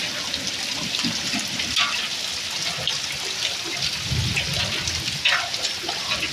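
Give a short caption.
Heavy rain with hail falling on wet, muddy ground: a steady hiss with a few sharp ticks.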